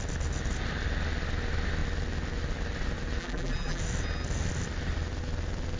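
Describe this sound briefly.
Low, muffled, steady rumble of a Yamaha XJ6 Diversion motorcycle riding on the road: engine and wind noise picked up by a camera mounted on the bike.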